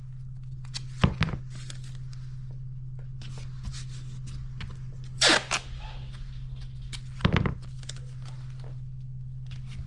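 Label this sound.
adhesive tape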